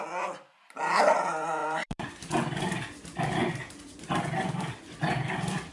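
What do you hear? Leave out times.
Small dogs growling and barking. One dog growls and yaps at a toy.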